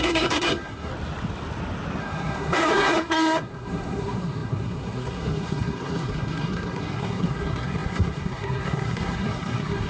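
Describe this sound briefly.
Traffic heard from a moving bus.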